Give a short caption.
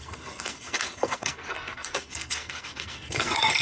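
Dishes being hand-washed at a stainless steel sink: a sponge scrubbing soapy ceramic bowls, with ceramic and glass clinking against each other and the sink.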